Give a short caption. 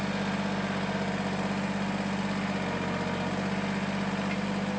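Kubota BX23S subcompact tractor's small diesel engine running steadily while its loader and grapple lift a heavy log.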